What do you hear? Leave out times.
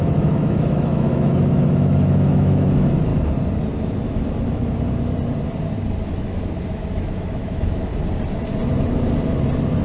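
Six-cylinder diesel engine of a MAN NG 313 articulated city bus, heard from inside the passenger cabin while driving. The engine note swells and falls and steps in pitch several times.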